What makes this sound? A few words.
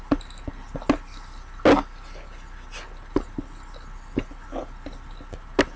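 keyboard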